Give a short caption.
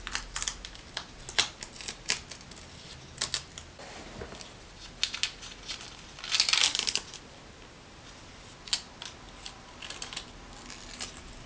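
Scotch tape being peeled off a freshly airbrushed plastic model: a run of faint crackles and small ticks.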